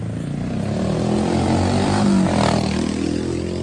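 A motor vehicle passing close by on the street, its engine and road noise swelling to a peak about halfway through and then fading.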